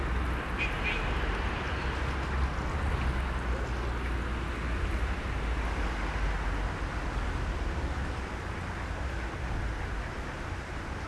Troyes, France - Seine river in Troyes
The Seine river flowing in Troyes city is absolutely not pastoral, there's cars everywhere and dense noise pollution. We are only 10 kilometers from Clerey, where the river was a little paradise. It changes fast.